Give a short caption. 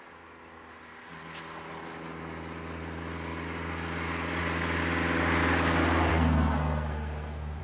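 A motor vehicle on the road comes closer and passes.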